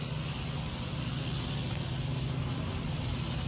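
Steady low engine hum of a motor vehicle, with a faint even hiss above it.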